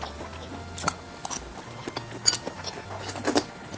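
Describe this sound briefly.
A person eating shrimp paste: chewing and mouth smacks, with scattered short clicks of chopsticks against a ceramic bowl.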